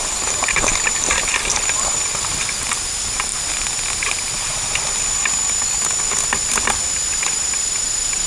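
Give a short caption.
Footsteps and rustling through ferns and undergrowth, with scattered sharp clicks and knocks at irregular times.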